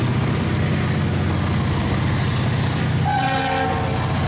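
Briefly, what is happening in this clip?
EMD diesel locomotives passing at close range with their engines running loud, while the lead unit's air horn sounds for the grade crossing.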